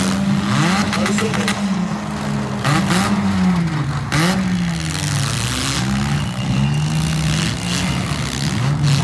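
Four-cylinder demolition derby car engines revving up and down over and over, with a few short bursts of rushing noise.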